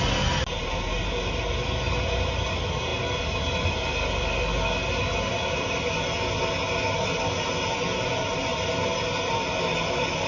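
Steady hiss of steam from a standing Ivatt Class 2 steam locomotive, with a faint even whir; the sound drops a little and changes abruptly under a second in.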